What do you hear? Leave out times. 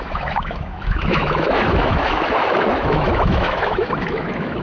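Small waves washing up on the sand.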